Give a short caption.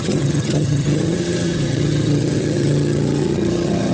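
Irbis TTR 125 pit bike's small single-cylinder four-stroke engine running and revving.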